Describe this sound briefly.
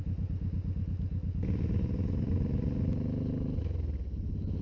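Suzuki Boulevard cruiser motorcycle's engine running while under way, loud and close.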